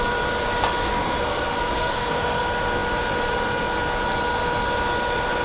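Steady hiss with a faint, even whine of several high tones running under it, and a couple of faint clicks about a half and one and a half seconds in.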